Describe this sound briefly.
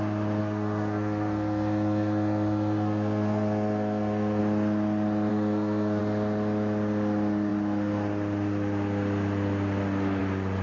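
Seaplane's propeller engines droning steadily in flight, heard inside the cabin.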